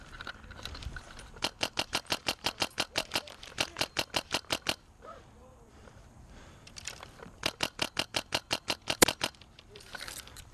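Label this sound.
airsoft gun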